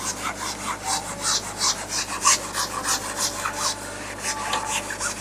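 A felt whiteboard eraser wiping marker off a whiteboard in quick, faint back-and-forth strokes, about three a second, stopping just before the end.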